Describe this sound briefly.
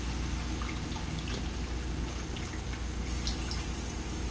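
Beef broth poured from a carton into a hot skillet, sizzling and bubbling steadily as it deglazes the pan drippings, over a steady low hum.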